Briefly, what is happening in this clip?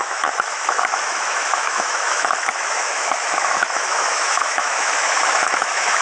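Shallow river riffles rushing and splashing over rocks: a steady rush with many small, sharp ticks of water close by.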